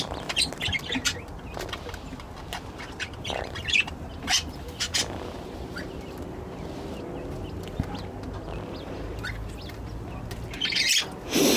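Quaker parrot (monk parakeet) giving short, soft chirps and clicks while held and cuddled, scattered mostly through the first half. Two louder sharp sounds come near the end.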